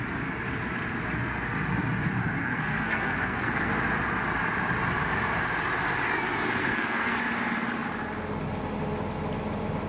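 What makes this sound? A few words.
tractor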